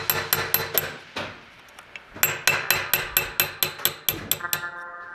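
Steel hammer tapping a pin punch, metal on metal with a sharp ring, in quick regular strikes about five a second: two runs with a pause between. It is driving a pin down out of the shift rail of a manual gearbox's shifter housing.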